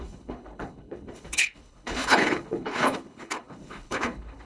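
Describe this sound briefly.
Scattered knocks, clicks and short scrapes of a large ceramic tile and tools being handled on the floor.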